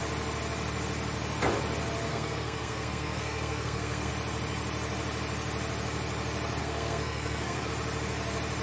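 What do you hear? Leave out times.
Scrap car baler's power unit running steadily, a constant machine hum with a fixed droning tone, while its hydraulic grab lifts a car shell.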